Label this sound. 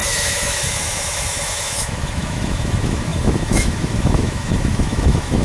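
belt sander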